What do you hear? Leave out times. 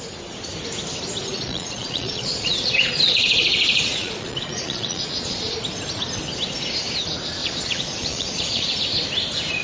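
Outdoor ambience of birds chirping with many short calls over a steady background hiss, with a fast trill.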